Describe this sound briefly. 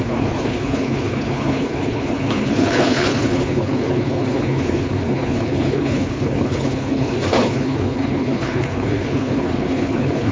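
A steady low hum runs throughout, with a few brief knocks of a serving spoon and rice against a steel pot.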